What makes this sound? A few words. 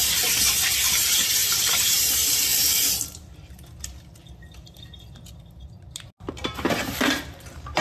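water tap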